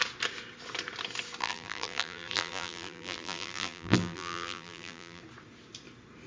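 Paper wrapper of a stick of butter crinkling and tearing as it is peeled off, with one dull thump about three and a half seconds in as the butter drops into a stainless steel saucepan.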